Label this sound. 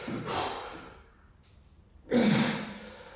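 breathing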